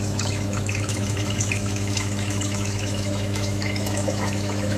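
Water trickling and dripping out of an aquaponic grow bed's siphon drain into the fish tank, the sign that the siphon is flowing again. A steady low hum runs underneath.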